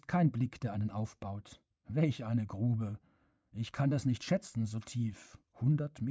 bei hoetensleben - braunkohlegruben
Produktion: Deutschlandradio Kultur/Norddeutscher Rundfunk 2009